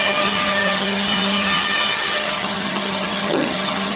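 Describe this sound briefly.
CNC double-end tenoning machine running with a steady hum while its cutter heads machine round tenons on the ends of curved wooden chair back supports.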